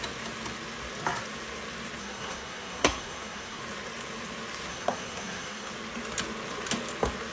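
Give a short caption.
Chicken and diced vegetables sizzling gently in an Instant Pot's stainless inner pot on sauté, with scattered light clicks.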